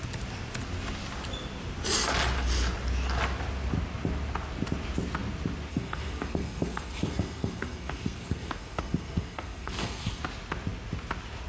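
Computer keyboard keys clicking in a quick, uneven run of taps from about three and a half seconds in until near the end, after a brief rustling hiss around two and a half seconds in.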